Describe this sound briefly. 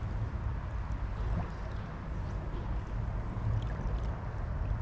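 Steady rush of river water, with a low rumble underneath and a few faint ticks.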